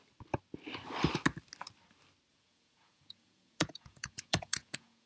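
Computer keyboard keys and mouse clicks: scattered sharp clicks, with a quick run of keystrokes near the middle as digits are typed into a search box. A short soft hiss about a second in.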